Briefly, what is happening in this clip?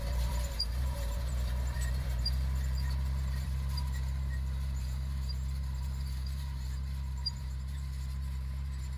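Tractor engine running steadily while pulling a no-till seed drill through a field.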